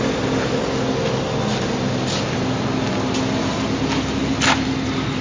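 A steady low mechanical hum with several held tones, with a few short clicks or knocks, one about two seconds in and another about four and a half seconds in.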